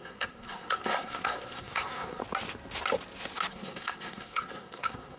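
Footsteps crunching in snow, about two steps a second, evenly paced.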